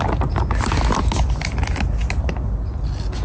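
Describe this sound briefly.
A ration meal pouch being torn open across the top and crinkled in the hands.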